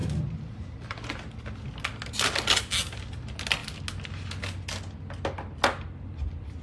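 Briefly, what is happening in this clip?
Foil packet crinkling and tearing as it is opened.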